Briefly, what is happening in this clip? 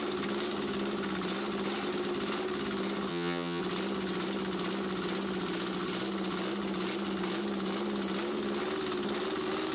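Air-cooled Volkswagen Beetle flat-four running loud through a baffle-less stinger exhaust just after its first start in over eight years, its engine speed wavering unevenly. It runs only on fuel squirted by hand from a bottle into the bad carburettor.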